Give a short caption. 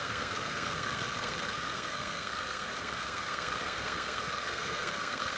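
WLToys 12428 RC truck's electric motor and geartrain whining steadily at speed, over the rough hiss of its tyres on asphalt.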